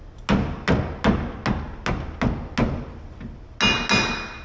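Hammer blows tapping a wheel hub onto its spindle: seven evenly spaced strikes, about two and a half a second, then two sharp metal clinks that ring briefly.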